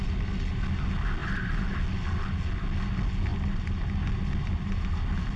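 International Harvester tractor's engine running steadily at road speed while towing, buried in heavy wind rumble on the outside microphone, with light rattling clicks from the towed implement.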